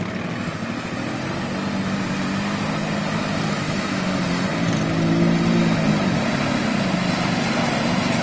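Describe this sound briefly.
Honda ATV engine running under load through deep mud, its revs rising and falling. It grows louder as the quad approaches.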